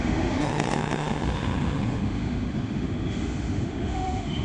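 Oslo metro train at a level crossing: a steady low rumble, with a sudden loud rush of noise about half a second in that fades over about a second and a half. Faint steady tones come in near the end as the train starts to move.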